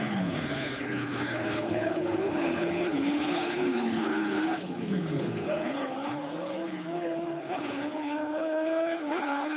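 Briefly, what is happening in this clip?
Several Spezialcross autocross buggies with over-1800 cc engines racing together on a dirt track, their engines revving up and down through gear changes, with falling pitch as cars sweep past. Tyres and thrown dirt add a steady noise under the engines.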